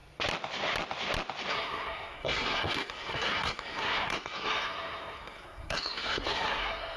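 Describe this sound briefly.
Pistol shots fired in quick pairs and rapid strings during a practical-shooting course of fire.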